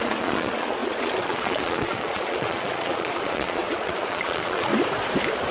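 A small rocky stream running steadily, with scattered faint splashes and ticks in the water.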